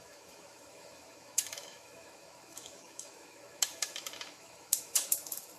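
Sharp plastic clicks and small snaps as support material is picked and broken off a freshly printed 3D part by hand. They come singly at first, then in two quick clusters about three and a half and four and a half seconds in, over a faint steady hiss.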